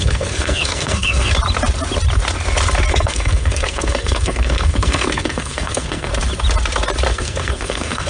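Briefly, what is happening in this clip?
A bowlful of ducklings peeping, with many short high cheeps over the patter and rustle of the birds shuffling in a metal basin.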